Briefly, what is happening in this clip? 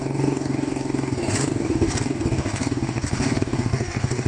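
Small single-cylinder four-stroke engine of a 110cc pit bike running on choke just after catching from a cold kick-start.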